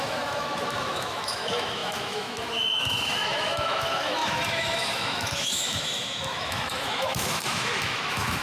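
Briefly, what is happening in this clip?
Indoor volleyball rally in a large sports hall: players' voices calling and chattering, with sharp slaps of the ball being struck.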